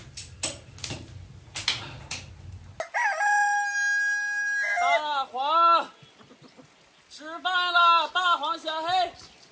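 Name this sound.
wood fire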